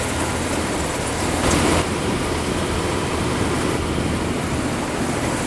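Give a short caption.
GreenStar rice combine harvester running steadily, its engine humming under the even noise of the working machinery.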